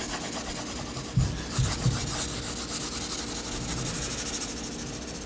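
Graphite pencil scratching across sulphite drawing paper in repeated shading strokes, building up a cast shadow. Three dull thumps about one and a half seconds in.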